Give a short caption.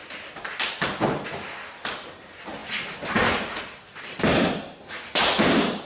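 Thuds and scuffs of a silat partner drill: elbow and knee strikes landing on the body, bare feet moving on a mat, and a takedown finished with a stomp. About half a dozen sharp hits.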